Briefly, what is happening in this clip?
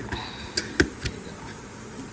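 Cardboard toy box and its clear plastic window being handled and pulled apart.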